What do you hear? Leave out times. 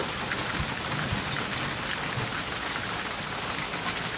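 Steady thunderstorm rain: an even hiss with scattered ticks of single drops striking.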